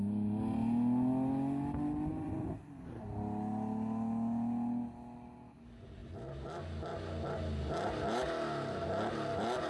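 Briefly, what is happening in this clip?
Classic Nissan Skyline Hakosuka (C10) straight-six engines accelerating and revving.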